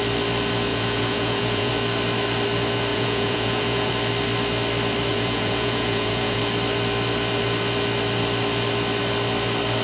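Steady, unchanging hum with a faint hiss underneath; no distinct events.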